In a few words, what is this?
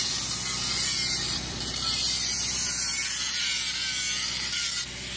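angle grinder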